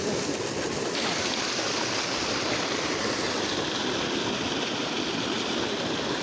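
Heavy stream of water gushing from a diesel-driven pump's outlet pipe and splashing into a concrete tank, a steady rushing that grows louder and brighter about half a second in.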